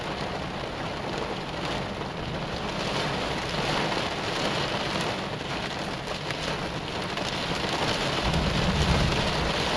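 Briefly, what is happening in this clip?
Heavy thunderstorm rain pouring steadily onto a car.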